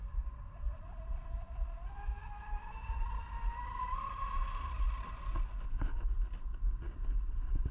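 Twin brushless motors of a Pro Boat Miss Geico 36-inch RC catamaran whining as the boat accelerates on a full-throttle speed run. The pitch climbs steadily for about four seconds, then levels off and fades. A steady low rumble runs underneath.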